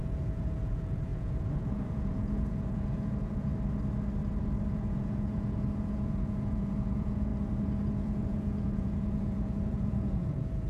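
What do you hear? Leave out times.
Airliner cabin noise: a steady low rumble of engines and rushing air.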